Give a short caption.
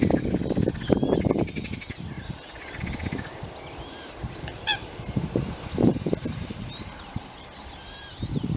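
Eurasian coot adult and chicks calling: thin high peeps come throughout.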